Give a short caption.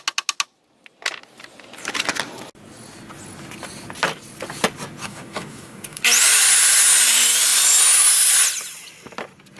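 Woodworking build sounds: fast runs of rattling clicks and separate sharp knocks as hardware is hammered into the timber frame.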